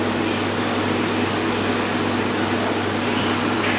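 A steady low mechanical hum over an even hiss, unchanging throughout.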